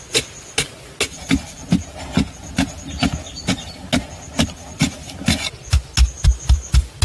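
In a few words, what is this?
hand tool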